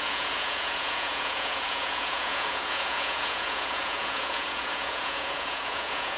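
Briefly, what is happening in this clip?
Thin strips of beef sizzling steadily in a hot pot as they are stirred and turned.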